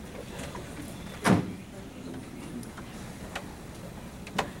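Handling knocks at a wooden pulpit: one sharp knock about one and a half seconds in, then two fainter clicks near the end, over a steady room hiss.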